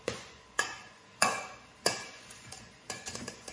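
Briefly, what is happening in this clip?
Perforated metal skimmer mashing boiled potatoes in a stainless steel pot.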